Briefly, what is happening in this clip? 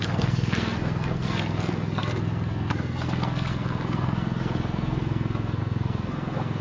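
A boat engine running steadily at a constant pitch.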